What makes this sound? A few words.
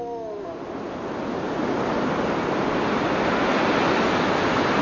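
wolf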